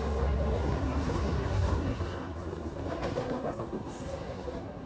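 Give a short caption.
Amtrak Southwest Chief passenger train led by two GE P42DC diesel locomotives, approaching and passing at speed.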